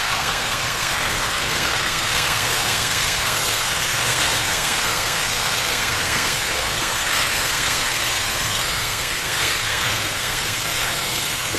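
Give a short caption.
Vegetables sizzling steadily in hot oil in a wok as they are stir-fried.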